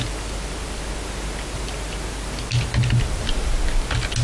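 Keystrokes on a computer keyboard in short runs: a few at the start, then more from about two and a half seconds in.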